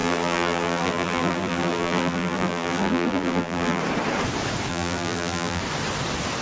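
Strong storm wind and driving rain, a steady dense rush of noise, with the wind buffeting the microphone.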